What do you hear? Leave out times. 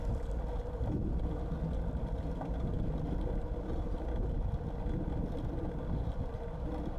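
Wind buffeting the microphone of an action camera mounted on a moving road bicycle's handlebars, over a low rumble from the ride.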